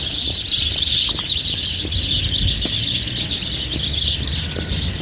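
A flock of sparrows chirping continuously, many short overlapping chirps blending into one busy chatter over a faint low background rumble.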